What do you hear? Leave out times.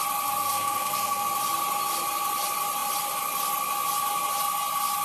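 Sawmill machinery running with a steady high whine.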